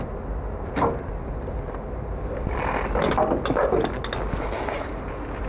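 Handling sounds at the powered-down tape library's power connector and rack: a single sharp click about half a second in, then a short cluster of knocks and rattles around two and a half to three and a half seconds in, over a low steady hum.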